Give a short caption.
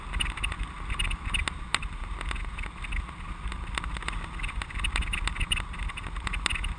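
Riding noise of a racing bicycle on a dirt track, heard from a camera on the bike: a steady low rumble of wind on the microphone with many small rattles and clicks.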